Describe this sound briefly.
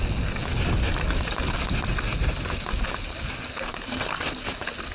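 Mountain bike descending a dirt and rock trail: tyres running over loose dirt and stones, the bike rattling and knocking over bumps.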